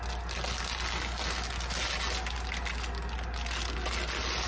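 Thin plastic bag of brownie mix crinkling continuously as it is shaken and squeezed out over a bowl.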